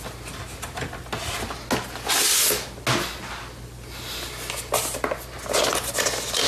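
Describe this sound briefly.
Paper and card being handled.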